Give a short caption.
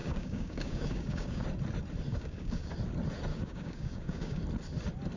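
Wind buffeting the microphone of a handlebar-mounted action camera, mixed with the rumble of mountain bike tyres rolling over a packed dirt track.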